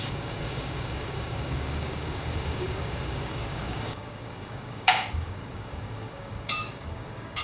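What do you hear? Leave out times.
Diced tomatoes sizzling in hot oil in a stainless steel frying pan, in two loud spells that die down.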